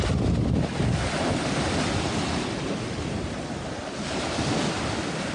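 Small waves breaking and washing up the sand at the shoreline, swelling and ebbing, with wind buffeting the microphone, strongest about half a second to half a second in.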